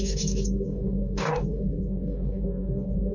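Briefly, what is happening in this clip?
Metal spatulas scraping across the frozen plate of a rolled-ice-cream machine in two long rasping strokes, over the steady hum of the plate's cooling unit.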